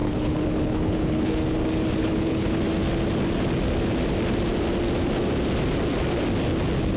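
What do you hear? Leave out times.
Motorcycle engine running at track speed under heavy wind noise on a helmet-mounted microphone.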